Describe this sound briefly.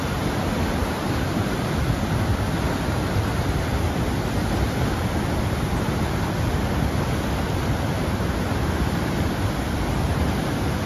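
Muddy floodwater of a swollen river rushing and churning over a bank of mud and debris, a loud, steady rush of water.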